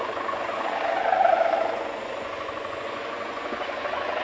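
Kite hummer (a Javanese sendaren bow on a flying kite) droning in the wind: a steady hum that swells about a second in and settles back.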